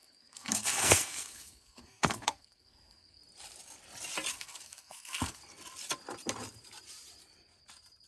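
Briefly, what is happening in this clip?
Muddy spring water being bailed out of a dug hole with a plastic bucket.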